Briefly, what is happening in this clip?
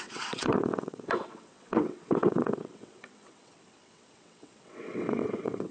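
Handling noise as the stitch cam is worked loose on top of a Singer 401 sewing machine and the camera is shifted: several short bursts of clicks and knocks with rustling between them.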